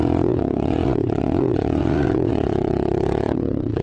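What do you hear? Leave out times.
Dirt bike engine heard from an onboard camera while riding, its revs rising and falling as the throttle is worked, with a few brief drops in revs through the corners.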